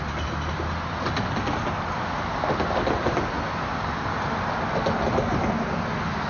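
Steady low engine rumble with a low drone that eases off about two to three seconds in, and a few faint clicks.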